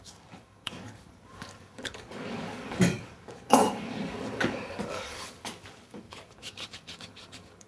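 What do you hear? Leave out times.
Fresh orange juice being made and poured into a drinking glass: dripping liquid and glass and dish clinks.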